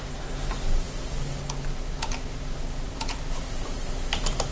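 A handful of scattered clicks from a computer mouse and keyboard, over a low steady hum.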